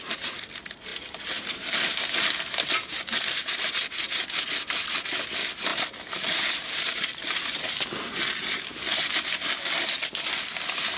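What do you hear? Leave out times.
Paper towel scrubbed hard over the flywheel's friction face, a dense papery rubbing that cleans the surface for a clutch fitting.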